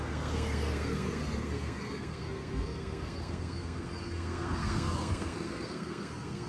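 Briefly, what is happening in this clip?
Street traffic.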